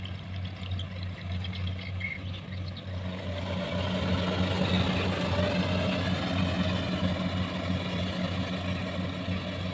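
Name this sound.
combine harvester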